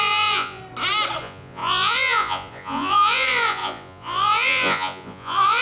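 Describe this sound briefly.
Newborn baby crying.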